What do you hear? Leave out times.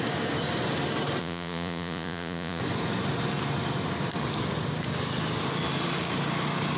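Camera drone's propellers buzzing steadily as the drone climbs.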